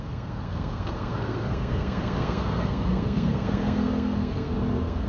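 Another motor vehicle's engine running nearby: a steady low rumble that grows slightly louder, with a hum that comes in about halfway through and fades near the end.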